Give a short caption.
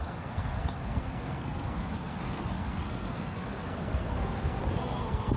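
Outdoor Nordyne central air conditioner condenser units running: a steady hum of fan and compressor.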